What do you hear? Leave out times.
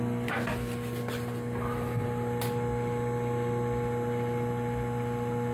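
Microwave oven running, a steady electrical hum from its magnetron and transformer, while it heats popcorn. A few sharp clicks stand out.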